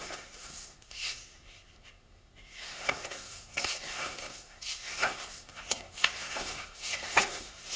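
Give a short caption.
Paper pages of a paperback book being turned one after another, rustling and flapping as hands leaf through it, with short pauses between turns.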